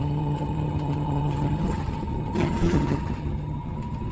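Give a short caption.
Cabin sound of a SOR NS 12 battery-electric bus in motion: the electric drive whines steadily, its pitch drifting up and down as the bus speeds up and slows, over a low road rumble.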